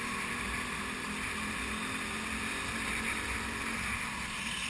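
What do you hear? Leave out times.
Racing kart engine at race pace, heard onboard, its pitch repeatedly rising along the straights and falling back into the corners.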